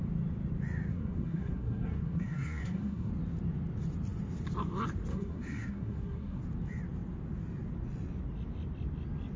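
Short animal calls every second or two over a steady low outdoor rumble, the loudest a little past the middle, with a quick run of high chirps near the end.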